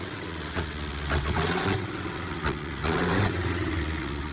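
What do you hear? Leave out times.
Five-cylinder diesel engine running.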